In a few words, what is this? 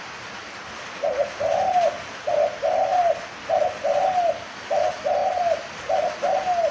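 dove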